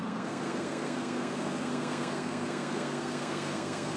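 Fishing boat's engine running steadily under way, with a rush of wind and water over a low drone.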